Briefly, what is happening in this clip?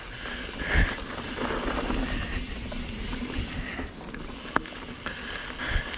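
Mountain bike riding down a loose dirt trail: tyres rolling over dirt and stones, with irregular knocks and rattles from the bike over bumps, and wind noise on the microphone.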